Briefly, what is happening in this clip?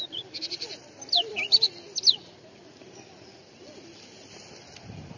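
A goat bleating faintly.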